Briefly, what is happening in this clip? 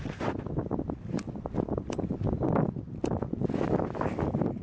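Wind buffeting the microphone.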